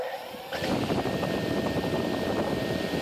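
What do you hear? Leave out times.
Blade 350 QX quadcopter's four brushless motors and propellers, heard up close from its onboard camera.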